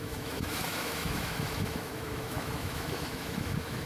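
Outdoor field sound over open water: wind buffeting the microphone with a low rumble and a faint steady hum, and a single knock about half a second in.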